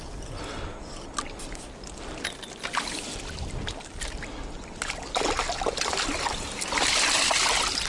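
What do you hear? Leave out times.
A hooked carp splashing and thrashing in shallow water as it is played to the shore and netted, with water sloshing.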